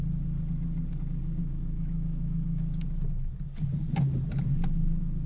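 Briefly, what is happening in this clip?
Steady low hum of an electric bow-mounted trolling motor running.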